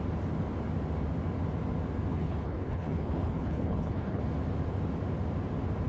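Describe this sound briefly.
Steady low drone of a ship's engine, heard on board the vessel, with a faint steady hum above it.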